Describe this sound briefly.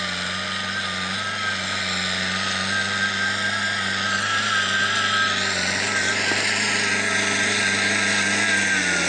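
Tractor engine running steadily under load while pulling a disc harrow through field stubble, growing gradually louder as it comes closer.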